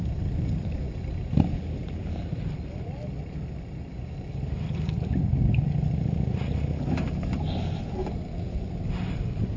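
Low steady rumble of wind and water around a plastic kayak, with a sharp knock about one and a half seconds in and a few light clicks and scrapes later as a caught fish is handled in the boat.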